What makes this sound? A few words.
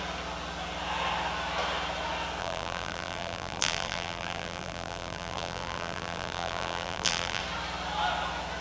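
jai-alai ball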